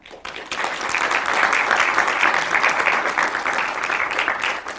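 Audience applauding. The clapping builds up in about the first second, holds steady, then fades out near the end.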